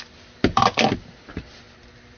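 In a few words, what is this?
power drill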